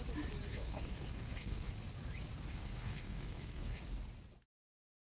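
A cicada chorus: a steady, high-pitched drone that fades and then cuts off about four seconds in.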